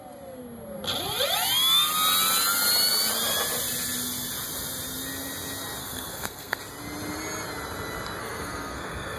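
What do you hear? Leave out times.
AXI 2826/10 brushless outrunner motor and propeller of an electric RC plane throttling up for takeoff.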